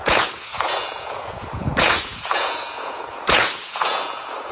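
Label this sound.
carbine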